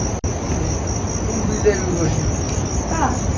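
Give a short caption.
Insects, crickets by the sound, trilling steadily in a continuous high-pitched buzz.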